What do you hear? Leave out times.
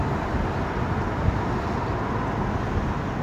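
Street traffic.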